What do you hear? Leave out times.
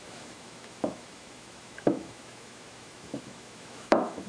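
Wooden rolling pin working a slab of tortilla dough on a silicone mat, giving short, irregular knocks as the pin is pressed down and bumps the counter.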